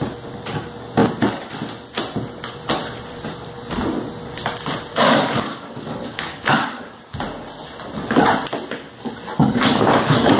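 Large cardboard shipping box being opened by hand: packing tape slit along the top and the cardboard flaps pulled and scraped open, in an uneven run of scrapes, rustles and knocks.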